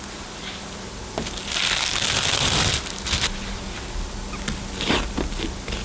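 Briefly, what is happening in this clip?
Hands pressing and handling a ball of risen bread dough on a countertop to knock out the air, with soft pats and taps.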